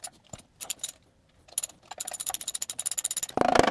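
Metal clinking and rattling of hand tools working the old water pump off the front of a Triumph TR4 engine. A quick run of clicks comes in the middle, and a denser, louder stretch near the end as the pump is knocked with a mallet to free it.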